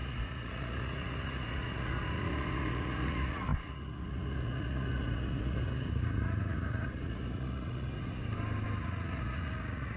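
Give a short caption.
Suzuki KingQuad 750 ATV's single-cylinder four-stroke engine running under way on a dirt trail, its pitch rising and falling with the throttle.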